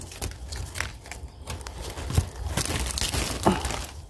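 Dry bamboo leaves and thin bamboo stems rustling and crackling as a hand pushes through a bamboo clump, a quick run of small crackles with a denser, louder stretch about three seconds in.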